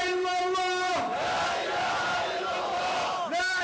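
Protest chanting shouted very loud. The voice holds each long phrase on one high pitch, with short breaks about a second in and again near the end.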